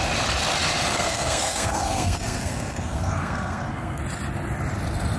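Redcat Volcano brushless RC car on a 4S battery driving past on asphalt: the motor whine and tyre hiss build up and are loudest about one and a half seconds in. The whine drops in pitch as the car goes by, then picks up again more faintly.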